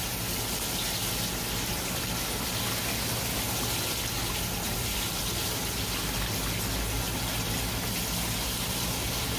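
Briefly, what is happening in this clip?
Water running steadily from a tap into a sink, over a low steady hum.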